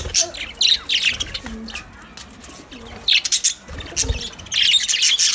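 A flock of budgerigars chattering: rapid, high, overlapping chirps in busy bursts, with a quieter spell in the middle.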